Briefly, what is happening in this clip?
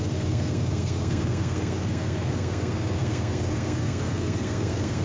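Combine harvester running steadily while harvesting corn, heard from inside the cab: an even engine and machinery drone with a strong low hum.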